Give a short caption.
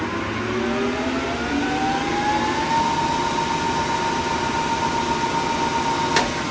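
1990 Supermax lathe.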